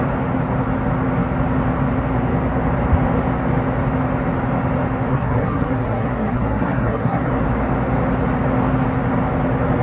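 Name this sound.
background hum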